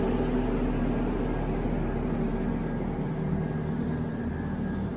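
Wobbling ceiling fan running on a double downrod: a steady whirring hum over a low rumble, slowly getting quieter.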